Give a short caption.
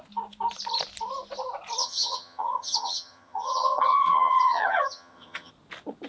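Hens clucking in short repeated notes, with high chirps above them.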